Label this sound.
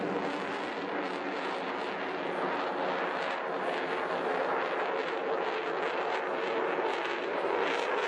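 jet engine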